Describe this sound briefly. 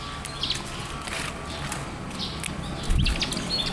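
Caged silver canary giving scattered short chirps and tweets.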